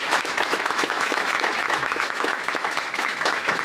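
Audience applauding, many hands clapping at once, thinning a little near the end.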